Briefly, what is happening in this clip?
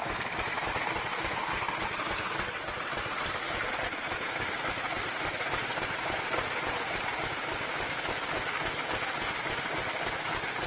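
Single-cylinder stationary diesel pump-set engine being hand-cranked to a start.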